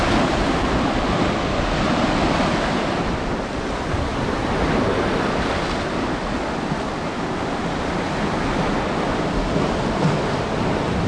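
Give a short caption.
Lake Ontario waves washing on a rocky shore: a steady rush that swells and eases gently, with some wind on the microphone.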